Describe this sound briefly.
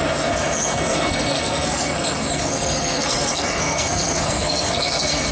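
Metal lathe and machine-shop machinery running steadily, with a constant high-pitched whine over a steady hum.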